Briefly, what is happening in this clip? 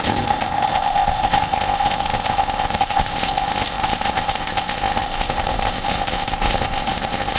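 Rain pattering and splashing on a green translucent plastic panel, a thick hiss full of sharp drop hits.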